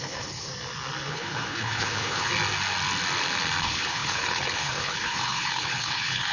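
Homemade mini drill, a small 12 V DC motor with a drill bit held in a brass coupling, running with a steady whir as the bit bores into a stick of wood. It grows a little louder about two seconds in and then holds steady.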